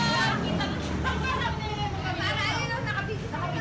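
Several people talking and laughing over one another, over a steady low drone like an engine running.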